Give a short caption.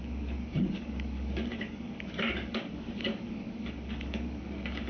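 Tarot cards being shuffled and handled: scattered light clicks and flicks of card stock at irregular intervals.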